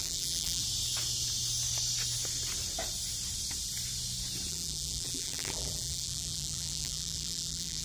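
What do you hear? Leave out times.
Steady high-pitched insect chorus, with a low steady hum beneath it and a few faint rustles and clicks in dry leaves.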